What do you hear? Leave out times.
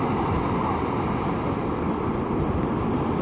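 Heavy storm surf breaking and washing up the beach: a steady rush of noise, with wind buffeting the microphone.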